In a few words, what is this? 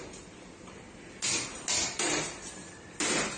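hammer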